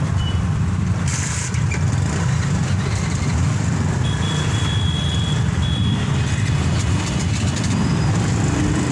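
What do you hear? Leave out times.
Motorcycle and scooter engines running in a queue of road traffic, a steady low drone.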